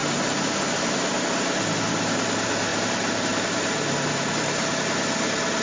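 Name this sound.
belt sander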